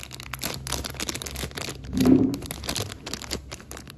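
Plastic candy wrapper crinkling and tearing as fingers pick at its sealed edge, in a quick run of sharp crackles. A brief, louder low sound comes about two seconds in.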